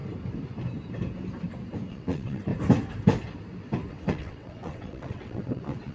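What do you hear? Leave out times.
Passenger train coaches running, heard from an open coach door: a steady low rumble with the wheels clacking over rail joints.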